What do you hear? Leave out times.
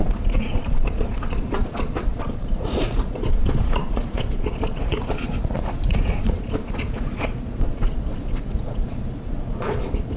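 Close-miked chewing and biting: wet mouth sounds and small clicks of a person eating spicy braised kimchi with pork belly, glass noodles and rice.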